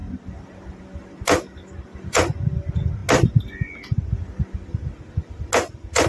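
Sharp single clicks of the hand-operated key switching a Morse signalling lamp on and off: three clicks about a second apart, then a longer pause before a fourth near the end.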